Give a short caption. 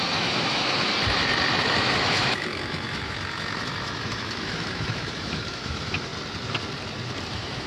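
OO gauge model train running on the track: the locomotive's electric motor whirring and the wheels rumbling over the rails, with occasional light clicks at the rail joints.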